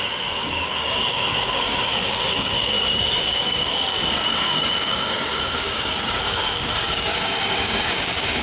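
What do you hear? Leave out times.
Steady steam hiss from an Italian FS 730/740-family steam locomotive standing on a turntable.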